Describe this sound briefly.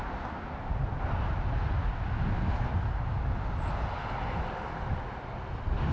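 Steady roar of road traffic with an uneven low rumble underneath.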